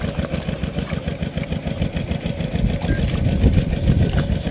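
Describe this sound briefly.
A small engine runs steadily at idle, an even rapid pulsing throughout. A few louder thuds and scrapes come through it from a hoe chopping into mud.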